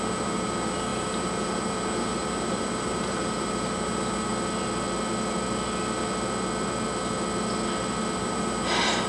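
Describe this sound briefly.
Room tone: a steady electrical hum and hiss.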